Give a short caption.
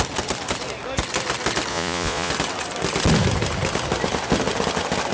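Batteria bolognese, a ground-laid fused line of firecrackers going off in a dense, rapid string of bangs like machine-gun fire.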